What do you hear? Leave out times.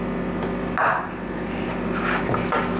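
Occasional light knocks and clicks of plastic bowls and a baking tray being handled.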